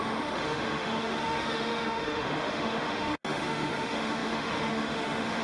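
Steady mechanical drone of the Grand Éléphant, the giant walking machine of Nantes: its engine-driven hydraulic machinery runs with a steady hum. The sound cuts out for an instant a little past halfway.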